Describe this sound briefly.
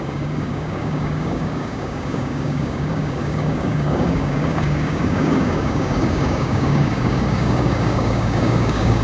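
Tow truck fording a shallow rocky creek: its engine runs steadily and grows louder as it comes closer, with water washing around the wheels.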